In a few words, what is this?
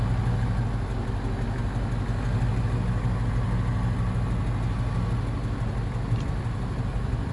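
diesel engine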